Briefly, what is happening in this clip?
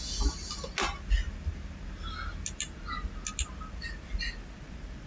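Computer mouse clicking: about ten short, sharp clicks scattered over near silence.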